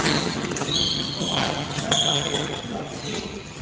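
Badminton play in a sports hall: a few sharp knocks of rackets striking shuttlecocks, with brief high-pitched squeaks of shoes on the wooden court and voices in the background.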